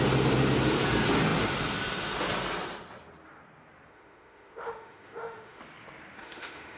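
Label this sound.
car engine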